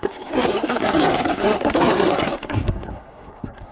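Hollow plastic Easter eggs clattering and rattling together inside a cardboard box as it is shaken and handled, with a few dull low thumps near the end.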